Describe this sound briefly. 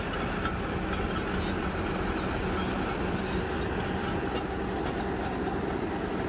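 Tracked earth-moving machine working: its diesel engine runs steadily under the clatter of the crawler tracks.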